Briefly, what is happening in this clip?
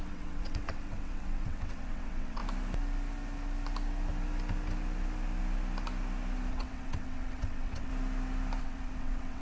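Scattered computer keyboard keystrokes and mouse clicks over a steady low electrical hum.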